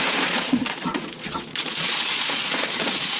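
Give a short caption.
Hundreds of small plastic bio balls (filter media) pouring from a plastic crate into a plastic sump filter box: a dense, continuous rattling clatter.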